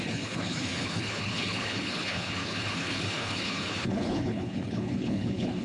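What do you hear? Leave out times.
A 1968 Dodge Charger's 440 big-block V8, on a newly fitted Edelbrock fuel injection, idling steadily. It is running rich, at about 11.5:1 air-fuel, with a smoky exhaust.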